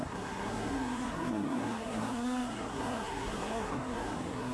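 Yamaha YZ450 dirt bike's single-cylinder four-stroke engine revving up and down several times under throttle as the front wheel is lifted into a wheelie.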